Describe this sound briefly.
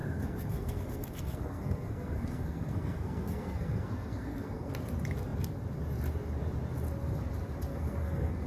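A knife scraping scales off a fish, faint scratchy ticks in short clusters now and then, over a steady low rumble.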